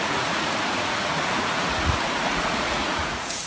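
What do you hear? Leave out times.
Steady rush of a river flowing over rocks.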